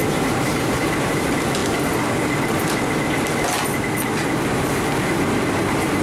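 Steady noise of commercial kitchen ventilation running, with a faint high whine held throughout. A few light clicks and taps of plates and plastic tubs being handled sound over it.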